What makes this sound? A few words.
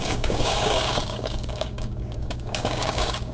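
plastic bag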